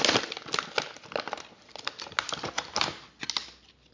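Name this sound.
packaging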